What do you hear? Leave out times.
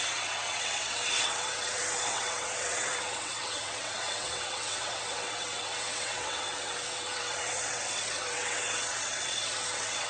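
Toni & Guy hot-air volumiser brush running, a steady rush of air with a faint steady whine, as it is drawn through long hair.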